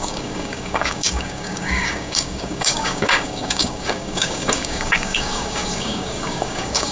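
Close-miked mouth sounds of a person eating rice and curry by the mouthful: chewing with irregular sharp clicks and smacks.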